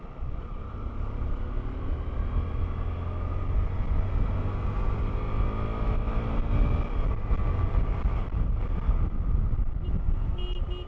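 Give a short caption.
Motorcycle engine running under heavy wind rumble on the microphone while riding in traffic.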